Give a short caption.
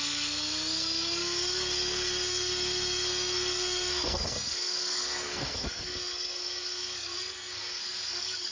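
Blade 330S electric RC helicopter spooling up.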